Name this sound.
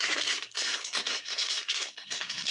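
plastic wrapper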